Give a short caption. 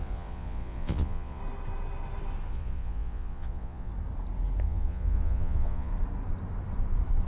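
Road and engine noise of a Honda car heard from inside the cabin as it drives through a right turn.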